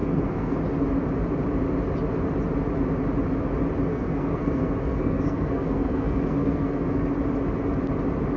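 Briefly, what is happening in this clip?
Steady cabin noise of an airliner in flight: the even rush of engines and airflow with a constant low hum running under it.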